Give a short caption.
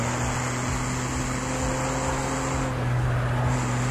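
BMW 330Ci's 3.0-litre straight-six engine running hard on a race track, with wind noise from the open top.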